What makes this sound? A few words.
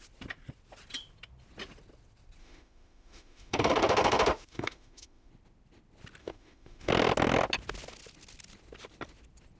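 workshop tool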